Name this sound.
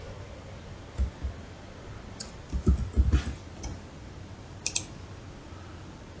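computer keyboard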